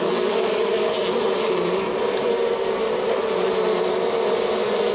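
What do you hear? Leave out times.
Steady hum of a honeybee colony heard close up from inside the hive, many bees' wingbeats blending into one drone.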